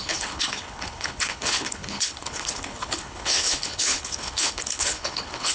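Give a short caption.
Close-up chewing and slurping of sticky noodles (Wuhan hot dry noodles): a dense run of small wet mouth clicks and smacks, with louder slurps now and then.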